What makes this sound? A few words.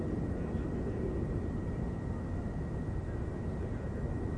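engine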